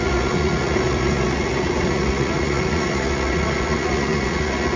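KitchenAid stand mixer running steadily, its beater turning in the stainless steel bowl.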